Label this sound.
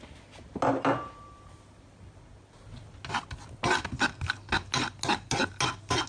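spoon and pan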